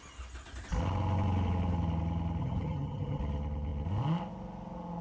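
Car engine running loudly, then revved once about four seconds in, its pitch rising quickly and holding higher.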